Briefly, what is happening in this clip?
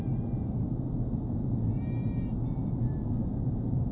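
Steady jet airliner cabin noise in flight: a constant low rumble of engines and airflow heard inside the cabin during the descent.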